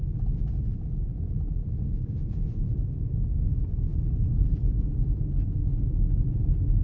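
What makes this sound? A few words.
car interior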